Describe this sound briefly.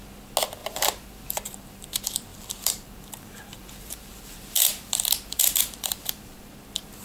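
Olympus OM-1 35 mm film SLR being handled: irregular mechanical clicks, snaps and light scrapes of metal parts as the lens is mounted and film is loaded, with a few louder clatters.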